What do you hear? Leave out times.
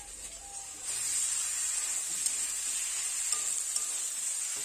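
Taro root, potatoes and prawns sizzling in oil and spice paste in a metal kadai while a spatula stirs and scrapes them, with frequent clicks of the spatula against the pan. This is the stage where the vegetables are fried down in the masala.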